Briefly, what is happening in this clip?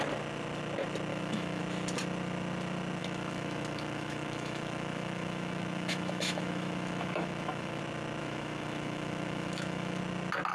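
Scattered small clicks and taps of makeup containers and brushes being picked up and handled.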